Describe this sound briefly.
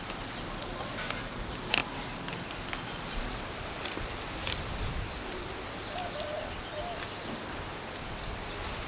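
Water spinach stems being snapped apart by hand, giving a scattered series of short, crisp snaps over a steady background hiss.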